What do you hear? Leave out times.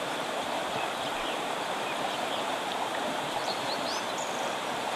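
Shallow rocky river flowing steadily.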